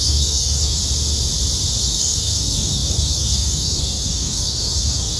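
Cicadas buzzing steadily in summer trees, one unbroken high shrill, over a low rumble.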